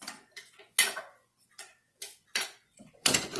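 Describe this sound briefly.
Irregular light metal clicks and knocks from hand work on the transmission mount, as the transmission is lifted into line with the mount and its bolt is worked in.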